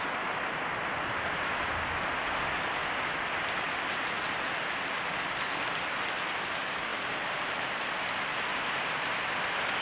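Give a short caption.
Heavy rain pouring steadily onto leafy plants, a dense even hiss that slowly grows a little louder.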